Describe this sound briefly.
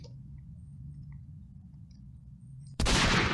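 A few sharp clicks.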